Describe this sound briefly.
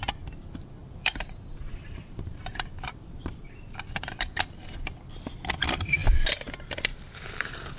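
Irregular knocks and clinks of lemons being cut with a knife on a wooden cutting board, along with the metal hand-lever lemon press being handled and clanked.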